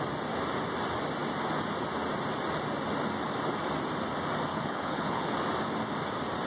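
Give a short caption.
Steady rain falling on a wet balcony table and railing, an even, unbroken hiss with no single drops standing out.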